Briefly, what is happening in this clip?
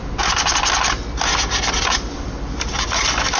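A series of short rubbing strokes across the plastic surface of a scale model aircraft as oil-paint weathering is blended in.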